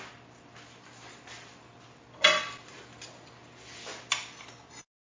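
Metal spatula and biscuits clinking against a metal baking tray and wire cooling rack: a light click near the start, one louder ringing metallic clink about two and a half seconds in, and another sharp clink near four and a half seconds. The sound then cuts to total silence about five seconds in.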